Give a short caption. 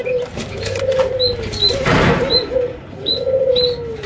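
Ringneck doves cooing over and over in short, bending calls.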